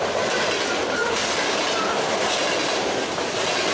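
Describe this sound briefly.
Freight train of covered hopper cars passing close by, its wheels beating a loud, steady clickety-clack over the joints of jointed rail.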